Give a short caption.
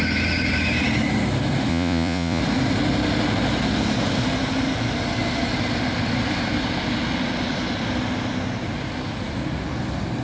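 Inside a LiAZ-5293.60 city bus: the engine and running noise.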